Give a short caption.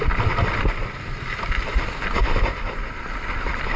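Mountain bike riding down a rough trail: tyres rumbling and the frame, chain and parts rattling, with frequent sharp knocks as it rolls over grid paving blocks, wooden boardwalk slats and dirt. Wind noise on the microphone runs underneath.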